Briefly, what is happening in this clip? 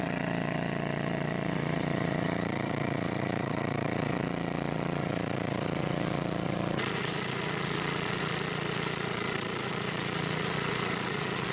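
Engine-driven water pump running steadily while it sucks water, a loud, even engine note.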